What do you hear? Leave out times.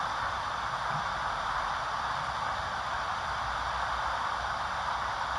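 Steady rushing hiss from an old camcorder tape played back through the camcorder's small speaker.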